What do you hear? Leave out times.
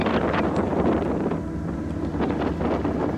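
Strong gusting wind of around 50 to 60 mph buffeting the microphone: a loud rushing noise that swells and eases with each gust.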